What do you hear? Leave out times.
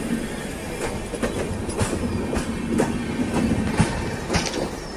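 Passenger train coaches rolling past at close range: a steady rumble of wheels on rail with sharp clicks as the wheels cross rail joints.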